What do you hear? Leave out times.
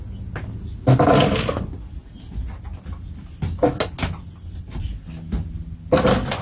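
Glass canning jars being handled and set down on a wooden shelf.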